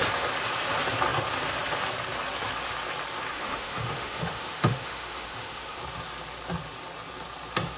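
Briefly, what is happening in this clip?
Waffle fries deep-frying in a pot of hot oil: loud bubbling and hissing that dies down steadily as the oil settles.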